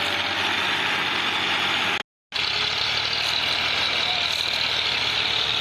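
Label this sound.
tractor engine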